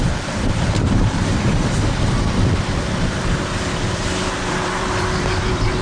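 A vehicle engine running, with wind buffeting the microphone; a faint steady hum comes in about two and a half seconds in.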